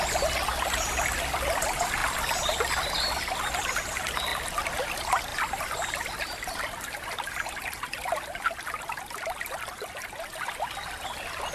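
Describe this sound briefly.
Steady trickling of running water, with brief high chirps now and then.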